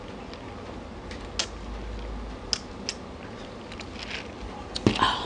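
Drinking soda over ice from a plastic cup: a few small clicks and swallows, then a thump with a brief rattle of ice about four and a half seconds in.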